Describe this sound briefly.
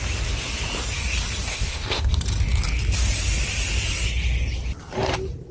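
Aerosol lacquer spray can hissing in several long bursts with short breaks between them, as paint is sprayed onto a metal wire shelf.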